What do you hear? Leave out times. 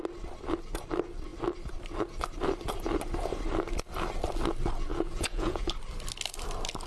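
A person biting and chewing a dry block of Chinese loess clay right at the microphone: a continuous run of dense, crackly crunching and scraping with no pauses.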